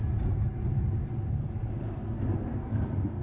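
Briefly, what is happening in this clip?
Car of an elevated pedal-rail ride rolling along its steel track: a steady low rumble with a faint click now and then.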